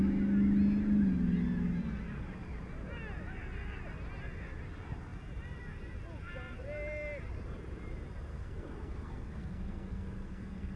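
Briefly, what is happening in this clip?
Open-air ambience of a soccer match: distant players calling out across the field.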